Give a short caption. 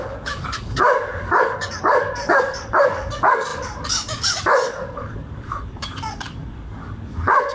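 Old English Sheepdogs barking on a "speak" cue.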